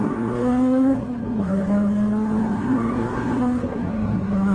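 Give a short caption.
Supercharged Honda S2000's four-cylinder engine pulling under acceleration, heard from inside the cabin.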